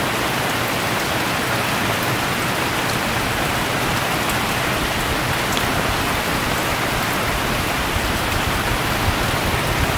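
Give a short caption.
Steady rain.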